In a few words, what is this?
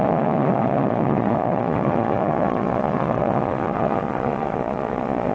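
diesel locomotive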